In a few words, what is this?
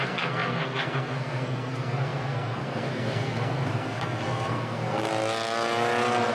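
race cars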